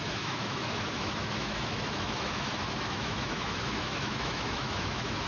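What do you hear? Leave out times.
Small waterfalls pouring over rocks into a stream pool.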